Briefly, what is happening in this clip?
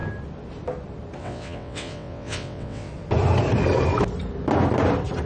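Glass bottles, jars and cans clinking and knocking against refrigerator shelves and each other as they are taken out and set down.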